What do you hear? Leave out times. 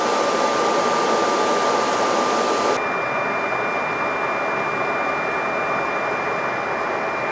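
Steady in-flight cabin noise of an Embraer E190 airliner.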